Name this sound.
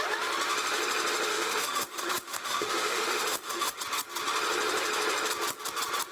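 lawn tractor engine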